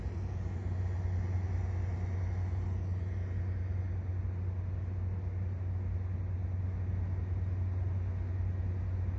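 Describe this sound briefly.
Diesel locomotive rumble from a train at the station: a steady low drone that grows slowly louder as a freight train approaches.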